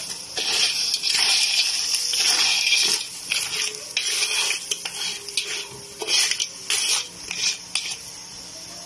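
Whole crabs being stirred and turned in a sizzling sauce in a pan, giving uneven bursts of sizzling and scraping with each turn; the stirring thins out and quietens near the end.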